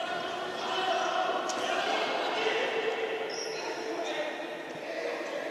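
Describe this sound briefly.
Echoing futsal hall during a stoppage in play: several voices of players and people in the hall calling out at a distance, with a few knocks of a ball on the court.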